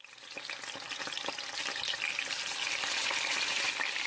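Food sizzling and crackling as it fries in a hot pan, with scattered pops, fading in at the start.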